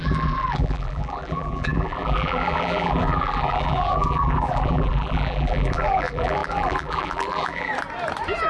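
Spectators and players at a youth baseball game shouting and cheering together as a ball is put in play, with many short sharp clicks in the second half.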